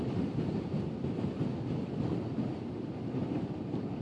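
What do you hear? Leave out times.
A car ploughing through floodwater on a road, heard from inside the cabin: a loud rushing and spattering of water thrown against the body and windshield over the tyre and engine noise.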